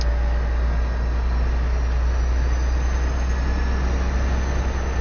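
Freightliner Classic semi-truck's diesel engine and road noise heard from inside the cab while cruising: a steady deep drone with a thin high whine that slowly rises in pitch.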